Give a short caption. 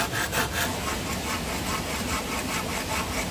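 A small hand saw cutting bamboo in several bouts of quick back-and-forth strokes, over the steady rush of a stream.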